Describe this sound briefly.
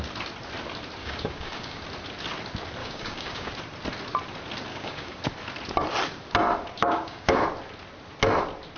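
Wooden mallet striking a hardwood frame, knocking its mortise-and-tenon joints together.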